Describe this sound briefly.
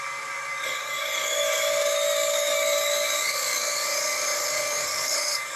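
Sieg mini mill's spindle motor spinning up and running with a steady whine while a 6 mm stub drill cuts into the crank.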